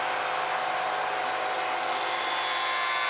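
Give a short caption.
Spindle moulder running steadily, cutting a profile into narrow wood strips fed past the cutter by hand.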